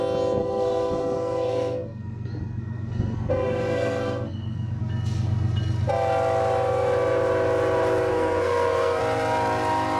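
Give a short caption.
Union Pacific diesel freight locomotive's multi-tone air horn blowing for a grade crossing: a long blast, a short one.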